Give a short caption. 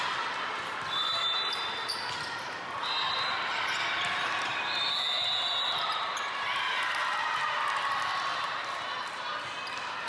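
Large indoor sports hall during a volleyball match: many voices talking and calling over one another, with scattered thuds of the ball being served, played and bouncing on the court.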